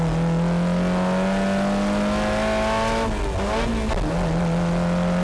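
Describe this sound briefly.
Suzuki Jimny rally car's engine heard from inside the cabin, revving up through the gears.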